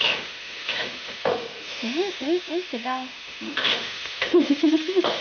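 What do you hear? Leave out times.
Metal spatula scraping and clanking against a steel wok, stroke after stroke, as snow peas and minced pork are stir-fried over a steady sizzle.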